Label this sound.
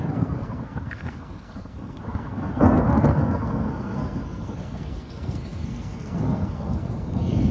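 thunder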